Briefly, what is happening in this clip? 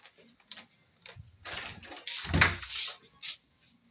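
A wooden interior door being handled: a few short clicks and knocks.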